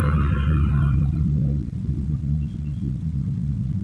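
Steady low hum of room tone, with no distinct event.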